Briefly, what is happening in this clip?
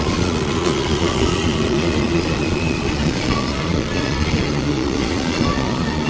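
JR West 225 series and 223 series electric multiple unit pulling into the platform at speed and braking. Its wheels clack over the rail joints, and a whine falls slowly in pitch as it slows.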